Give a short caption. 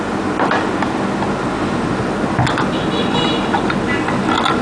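Steel tubular box spanner clicking and clinking against the chrome body of a Grohe basin mixer as it turns the cartridge's retaining nut.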